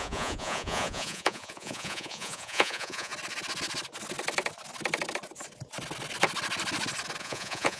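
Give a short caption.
An old sock damp with degreaser scrubbed quickly back and forth over a car's fabric roof lining.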